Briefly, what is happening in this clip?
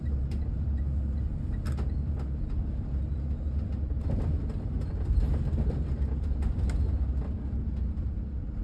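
School bus diesel engine running, heard from the driver's seat as a heavy low rumble with a few sharp clicks and rattles.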